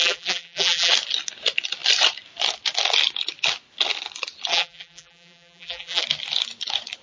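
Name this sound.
candy wrapper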